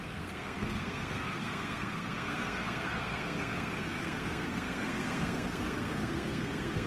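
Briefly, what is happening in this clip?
A Mitsubishi pickup truck driving past on a street, its engine and tyre noise growing louder as it passes.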